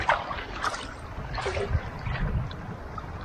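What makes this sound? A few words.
water splashing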